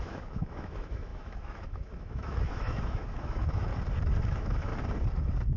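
Wind buffeting a skier's camera microphone at speed, a low rumble that grows louder about two and a half seconds in, over the hiss of skis sliding on snow.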